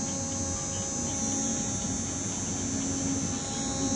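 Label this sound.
electrical hum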